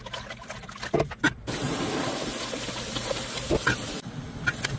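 Pickling brine of sugar and vinegar bubbling in a stainless steel pot as it comes up to the boil, stirred with a silicone spatula, with a few light clicks against the pot.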